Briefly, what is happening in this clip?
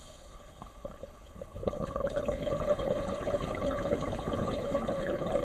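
Scuba diver breathing through a regulator.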